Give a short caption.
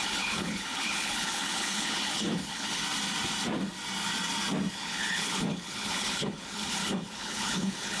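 GWR 4575-class small prairie tank locomotive 5542 hissing steam steadily.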